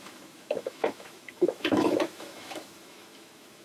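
Scattered soft clicks and rustles of gathered nylon mesh being handled and eased under a sewing machine's presser foot, with a denser, louder cluster about two seconds in.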